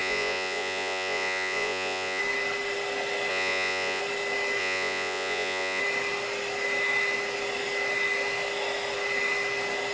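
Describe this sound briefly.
Handheld heat gun running steadily, its fan blowing hot air with a constant hum and a thin high whine.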